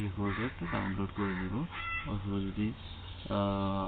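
Narrator speaking Bengali in short phrases, ending in one long held, level-pitched vocal sound near the end, over a steady low hum.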